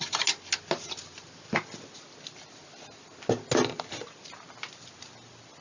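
Scattered light clicks and knocks of things being handled, with two louder knocks close together about three and a half seconds in.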